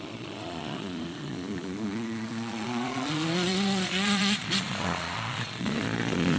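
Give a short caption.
Enduro motorcycles revving hard and changing gear as they ride a dirt course, the engine pitch climbing and dropping over and over.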